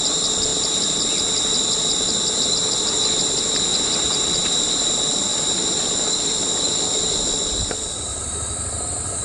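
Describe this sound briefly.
Insect chorus: a steady high-pitched trilling with fast, even pulsing.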